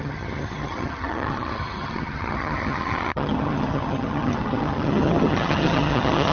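Road traffic noise, then after an abrupt cut an articulated lorry's engine running close by as it drives round a roundabout, getting louder about five seconds in.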